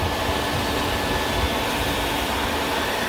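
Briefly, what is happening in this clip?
Shop vac running steadily with a constant whine, its hose sucking up debris from around the open spark plug holes on a Jeep 4.0 cylinder head.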